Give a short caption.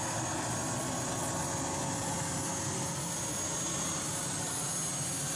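JetCat P-180 model jet turbine in a Sebart Avanti S RC jet running steadily on the ground, a constant high-pitched whine over the jet noise.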